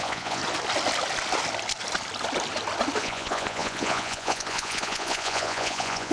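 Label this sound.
splashing water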